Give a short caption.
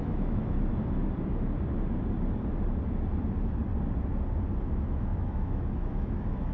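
Steady low engine rumble under a constant noisy wash, holding the same level throughout.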